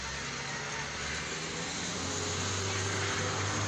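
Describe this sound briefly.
Steady low mechanical hum over a hiss of background noise.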